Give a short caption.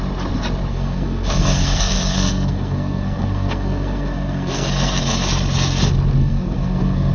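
A small fishing boat's engine running steadily.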